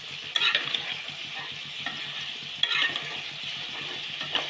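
Okra sautéing with masala paste in hot oil in an aluminium kadai, sizzling steadily as a spatula stirs and scrapes the pan. There are louder scrapes about half a second in and again about two and a half seconds in.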